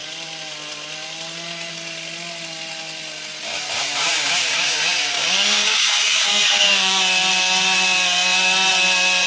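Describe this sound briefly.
Stihl MS661 two-stroke chainsaw with a 36-inch bar and full-skip chisel chain cutting hard oak.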